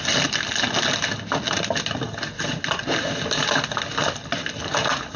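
Rummaging through a bag crammed with makeup products: irregular clicks, clatters and crinkles of cosmetic cases and packaging being shifted about.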